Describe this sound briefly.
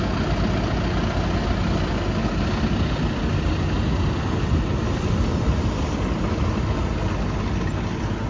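Tractor engine running steadily as it pulls a Shelton drainage trencher, which cuts a narrow trench in the turf and backfills it with gravel from its hopper.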